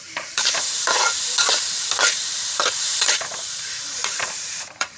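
Small shrimp sizzling in a hot steel wok while a metal spatula stirs them, clinking and scraping against the pan every half second or so. The sizzling cuts off suddenly near the end.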